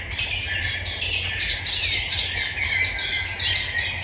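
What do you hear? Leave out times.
Several wild songbirds singing and chirping continuously in an overlapping chorus, faint, over a low steady rumble.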